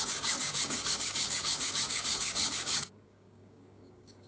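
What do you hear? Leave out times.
Hand file rasping back and forth across the metal of a vise's movable jaw in several bursts of quick strokes, with short silent pauses between them; the last burst is quieter.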